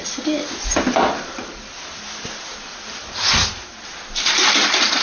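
Plastic squeeze bottle of Hershey's Special Dark chocolate syrup being squeezed upside down over a coffee mug, with short handling noises and one sharp knock a little under a second in. A hissy stretch follows from about four seconds in.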